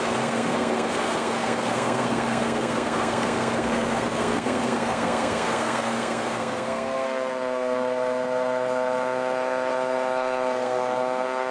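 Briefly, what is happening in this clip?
Steady drone of a propeller aircraft's engine heard in flight.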